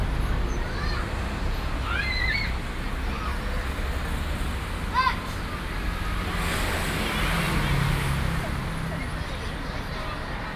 Chaoma Rd., Xitun Dist., Taichung City - Next to the football field
Next to the football field, Many kids are playing football, traffic sound, Binaural recordings, Sony PCM D100+ Soundman OKM II
Taichung City, Taiwan